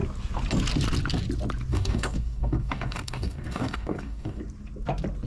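Water splashing and sloshing at the side of an inflatable boat as a fish is lifted out of the sea on the line, with scattered knocks and rustles, the loudest about half a second in. A faint low hum runs underneath.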